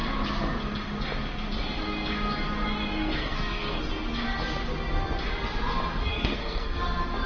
at the the cash area of a swedish furniture house - cash, shopping waggons and muzak
soundmap nrw - social ambiences and topographic field recordings